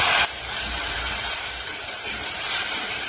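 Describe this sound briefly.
Wet ground onion-tomato paste poured into hot oil, sizzling loudly.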